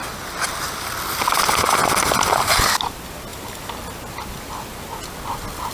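Close rustling and crackling from handling in dry grass as a shot pheasant is taken from the dog, lasting about a second and a half. It stops abruptly and is followed by near silence.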